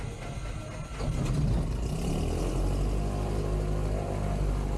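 A single-engine piston aircraft engine is cranked by its starter and catches about a second in. It picks up briefly, then settles into steady running, heard from inside the cockpit.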